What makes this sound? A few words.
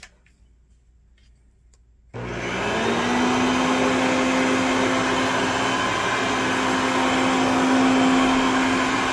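vacuum cleaner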